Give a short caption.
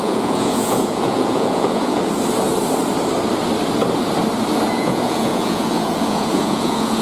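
Kintetsu Vista Car double-decker limited express train pulling into an underground station platform: a steady rumble of wheels and running gear echoing in the enclosed station.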